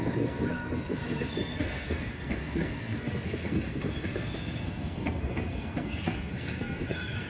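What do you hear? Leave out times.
Freight cars of a passing train rolling by: a steady rumble of steel wheels on the rails, with high-pitched wheel squeal coming and going.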